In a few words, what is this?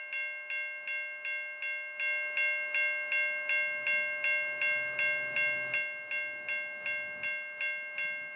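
crossing bell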